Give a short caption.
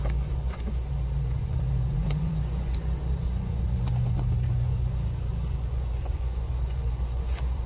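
Hands fitting a car's aircon blower fan assembly back under the dashboard and handling its wiring.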